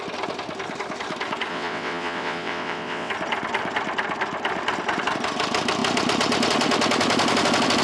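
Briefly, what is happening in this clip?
Sugarcane-juice cart's stationary diesel engine being started by hand and running with a rapid, even knock.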